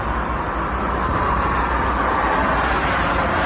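Jet engines of a twin-engine narrow-body airliner on short final approach, a steady rushing roar that grows slowly louder as the aircraft nears, with wind rumbling on the microphone.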